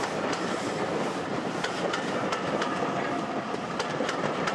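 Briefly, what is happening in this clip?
A train of passenger coaches rolling past close by: a steady rumble of running wheels with a quick run of clicks as they cross the rail joints.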